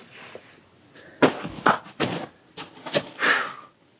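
A climber's handling sounds at the foot of a boulder: a few short taps and scuffs, the loudest a sharp click about two seconds in, then a short breathy rush near the end.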